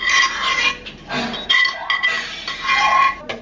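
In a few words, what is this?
pot scraping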